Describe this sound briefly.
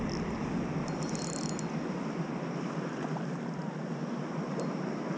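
Spinning reel being wound and clicking while a small bream is played on a light rod, over a steady rush of wind on the microphone.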